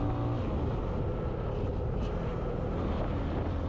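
Motorcycle riding in traffic: engine running under a rushing wind and road noise on the microphone. A steady hum drops away about half a second in, leaving the rushing noise and low rumble.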